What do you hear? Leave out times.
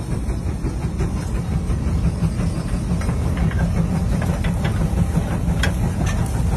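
A steam tractor pulling a huge multi-bottom gang plow through a field.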